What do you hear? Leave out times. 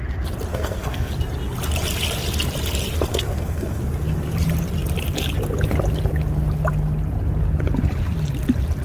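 Seawater lapping and trickling among shoreline rocks, in soft splashy washes several times over a steady low rumble.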